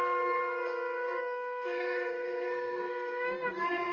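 Nadaswaram, the South Indian double-reed temple pipe, playing loud long-held notes, sliding to a new note about one and a half seconds in and again near the end.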